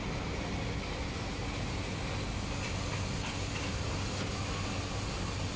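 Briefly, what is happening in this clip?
Steady low hum inside a stationary Kawasaki–CRRC Sifang C151A train car with its doors open, from the car's onboard equipment such as air-conditioning.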